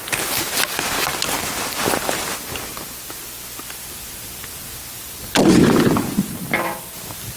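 A single gunshot from a Springfield Model 1884 trapdoor rifle in .45-70, about five and a half seconds in, its report dying away over about a second. It is preceded by a few faint clicks and rustles of handling, and a fainter sound follows about a second after the shot.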